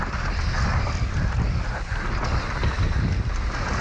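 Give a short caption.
Wind buffeting the GoPro's microphone at speed, over the continuous rumble of a downhill mountain bike's tyres on a dirt trail and the irregular rattling of the bike over roots and bumps.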